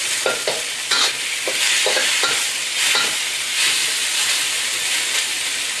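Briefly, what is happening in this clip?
Chicken, onion and chili sizzling in hot oil in a steel wok over high heat, with a metal wok spatula scraping and clinking against the wok now and then as the food is stirred.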